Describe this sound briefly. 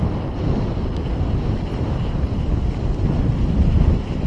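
Wind buffeting the microphone of a bicycle-mounted camera while riding, mixed with the bicycle's tyres rolling over a loose gravel track; a steady, rough rumble that rises and falls with the gusts.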